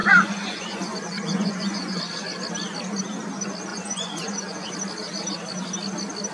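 A meadow bunting gives one sharp, loud call note about half a second in. Behind it insects keep up a steady, fast pulsing trill, and a few faint bird notes follow.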